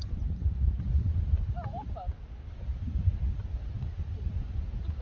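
Wind buffeting the microphone: a low, uneven rumble throughout, with a short murmur of a voice about one and a half seconds in.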